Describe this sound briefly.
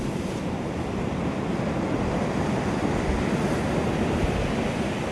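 Ocean surf breaking and washing up a pebble beach.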